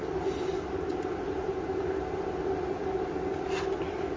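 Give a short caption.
Light scrapes and clicks of laptop motherboards being handled and turned over on a workbench.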